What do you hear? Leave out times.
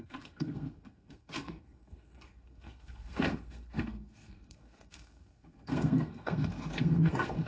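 Irregular knocks, thuds and rustling as a peritoneal dialysis machine is handled and arranged on a small bedside table.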